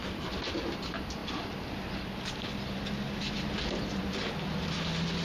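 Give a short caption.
A wooden cable spool rolled along a concrete sidewalk, unwinding a bundle of beverage-line hoses that drag along the ground. Scattered light clicks and taps sound over a low steady hum.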